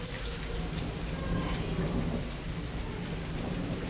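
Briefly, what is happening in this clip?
Rain falling steadily, with many close drops ticking sharply on hard surfaces, over a low rumble.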